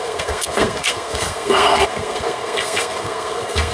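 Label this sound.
building bricks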